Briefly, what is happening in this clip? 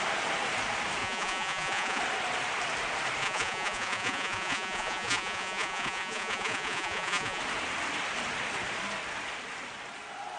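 Large audience applauding steadily.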